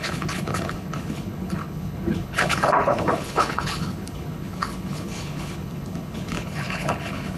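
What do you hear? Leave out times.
Pages of a paperback picture book being opened and turned by hand on a wooden table: soft paper rustles and slides.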